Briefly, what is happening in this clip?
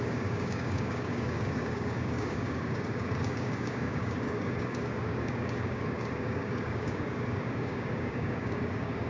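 Steady crackling sizzle of oil frying in a pan, over a steady low hum.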